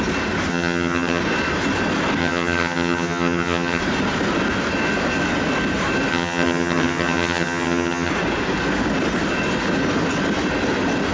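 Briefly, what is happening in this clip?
Loaded freight cars of a ballast and rock train rolling steadily past at close range: continuous wheel-on-rail rumble and clatter, with a thin, steady, high wheel squeal over it.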